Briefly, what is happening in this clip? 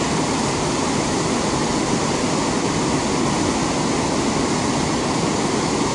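Waterfall and river rapids rushing in a steady, unbroken roar of water.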